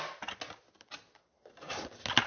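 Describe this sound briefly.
Cardboard and plastic packaging crinkling and rustling in irregular bursts as a toy truck is unpacked by hand.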